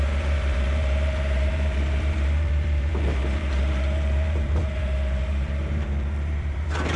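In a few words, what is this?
excavator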